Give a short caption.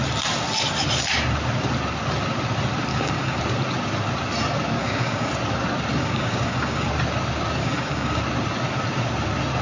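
Crisp crunches of teeth biting into a raw apple.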